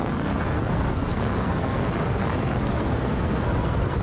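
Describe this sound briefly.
FlightStar single-seat ultralight's engine and pusher propeller droning steadily in low-level flight, with wind rushing over the wing-mounted microphone.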